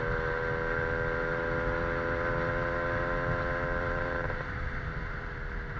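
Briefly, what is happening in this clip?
Lambretta scooter's Casa Performance SSR265 two-stroke engine at steady cruising revs, over a low rumble of wind on the microphone.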